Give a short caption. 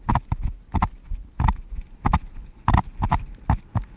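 Horse's hoofbeats on firm dry ground, with rider and tack jostling in time, picked up by a rider-mounted camera.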